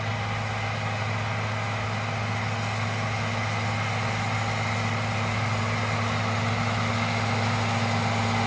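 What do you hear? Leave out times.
Case IH 9130 four-wheel-drive tractor's diesel engine pulling a tillage implement across a field, a steady low hum that grows gradually louder as the tractor comes nearer.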